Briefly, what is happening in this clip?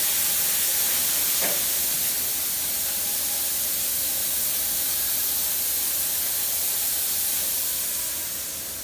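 Oasis XP touchless automatic car wash spraying pre-soak onto an SUV: a steady hiss of high-pressure nozzles with a faint steady tone from the machinery underneath.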